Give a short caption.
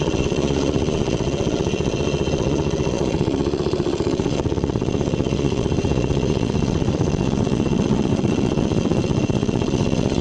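Minibike's small engine running under throttle at riding speed.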